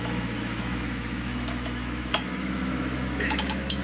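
Metal clinks of a socket and ratchet wrench against the steel injector fittings of a diesel engine: one clink about halfway through, then a quick run of clicks near the end. A steady low mechanical hum runs underneath.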